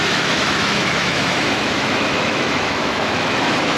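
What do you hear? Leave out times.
Wind noise rushing over the microphone of a riding motorcycle, with the engine and tyre roar underneath.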